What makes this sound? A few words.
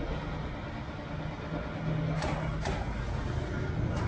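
traffic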